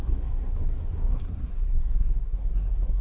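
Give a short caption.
Steady low rumble of a car's engine and tyres heard from inside the cabin while driving slowly in traffic.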